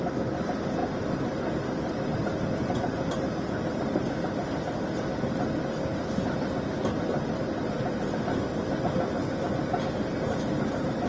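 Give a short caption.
ROPA Maus 4 sugar beet cleaning loader running steadily, its diesel engine and conveyors working without a break, with a few steady whining tones.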